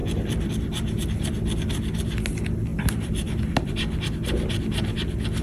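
A metal bottle opener scraping the scratch-off coating from a lottery ticket: a quiet, steady run of many short scratching strokes.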